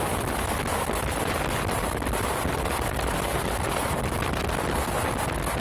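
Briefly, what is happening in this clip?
Steady rush of wind buffeting the microphone at an open window of a moving passenger train, over the low rumble of the train running.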